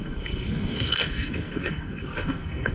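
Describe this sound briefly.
Insects trilling steadily in a high, even drone, with scattered light clicks of a spoon on a plate and of chewing.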